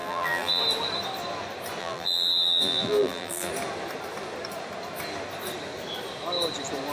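A referee's whistle: one short, steady blast about two seconds in, with a fainter, shorter whistle from elsewhere in the hall just before it, over the low hubbub of the arena.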